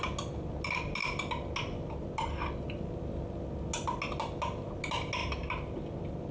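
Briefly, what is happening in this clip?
Metal spoon clinking against a drinking glass while stirring and scooping, in irregular clusters of short, sharp clinks.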